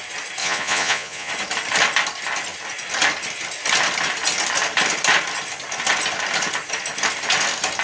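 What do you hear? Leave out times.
Small geared electric motor turning a crank and linkage rod that drives a cart axle, giving a continuous run of ratcheting clicks and mechanical clatter.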